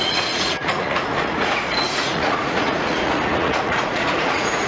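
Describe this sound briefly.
New York City Subway F train running over the track switches on an elevated line: steady wheel and car rumble with clickety-clack over the rail joints and short wheel squeals.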